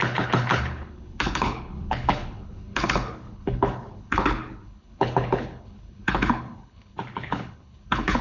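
Wine cork dabbed repeatedly onto paper over a plastic cutting mat: short clusters of quick taps about once a second.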